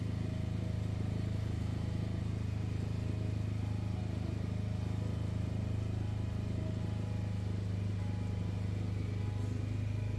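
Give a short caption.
Motorboat engine running steadily under way, a constant low drone that holds unchanged throughout.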